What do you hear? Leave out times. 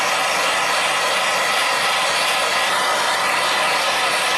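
Gas torch burning with a loud, steady hiss as its flame heats the outboard's lower-unit gearcase housing, to loosen a stuck part held in a puller.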